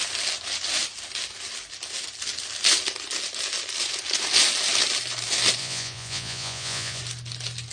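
Plastic packaging crinkling and rustling as a mailer bag is handled and a garment in a clear plastic bag is pulled out and unwrapped, with tearing sounds; it stops shortly before the end. A low steady hum runs under it for about three seconds in the middle.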